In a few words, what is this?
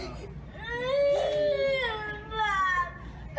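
child voice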